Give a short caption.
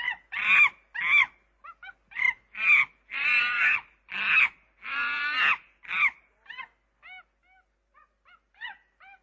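A monkey or ape calling over and over in short, high, rising-and-falling calls.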